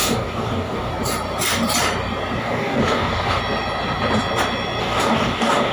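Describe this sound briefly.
Scattered light clinks and knocks of dishes, utensils and cupboards being handled, over a steady background hum with faint steady whining tones.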